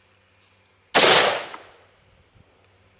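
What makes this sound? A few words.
rifle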